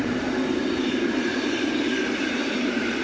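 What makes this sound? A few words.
train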